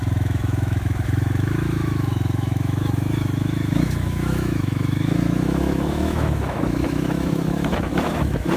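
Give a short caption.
Dirt bike engine running while being ridden, its revs rising and falling repeatedly, with frequent short knocks and rattles throughout.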